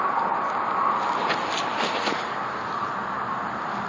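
Steady outdoor background hiss, with a quick run of four light clicks about halfway through.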